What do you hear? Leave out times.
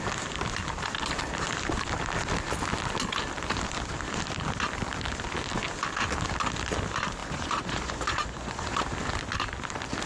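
Walking on a paved trail with a trekking pole: a constant run of irregular sharp clicks and crackles from footsteps, the pole tip striking the asphalt and the hiker's clothing rustling against the hand-held camera.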